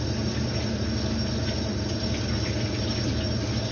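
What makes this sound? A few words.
water tap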